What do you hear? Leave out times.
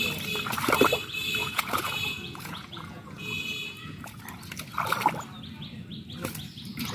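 Hands digging and slapping in wet mud and shallow water, with irregular squelches and small splashes.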